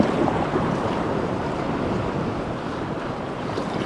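Small sea waves washing against a rocky shore, a steady rushing, with wind buffeting the microphone.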